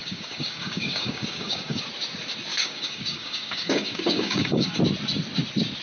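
Climbing a caged steel tower ladder: scattered knocks and clanks of feet and gloved hands on the metal rungs, with one sharp clank a little before the middle. A louder run of irregular low thumps and rumbles follows in the second half.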